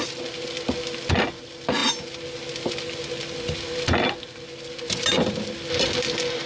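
A chef's knife knocking sharply on a plastic cutting board several times as garlic cloves are crushed with the blade and cut, the loudest knocks about one and three and a half seconds in. Onions sizzle in hot oil in the pan throughout, with a faint steady hum.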